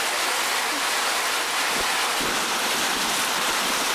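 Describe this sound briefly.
Wind blowing across the microphone over a steady wash of lake water, aboard a moving boat.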